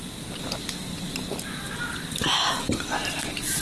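Cola being sipped and swallowed from glasses, with a breathy exhale about two and a half seconds in and a single sharp knock just after it.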